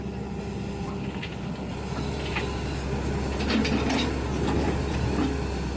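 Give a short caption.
Hyundai crawler excavator's diesel engine running steadily under hydraulic load as it swings a full bucket.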